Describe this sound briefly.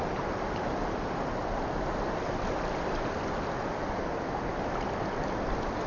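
River water rushing steadily around a wading angler's legs, a constant even rush with no breaks. The microphone sits just above the water surface.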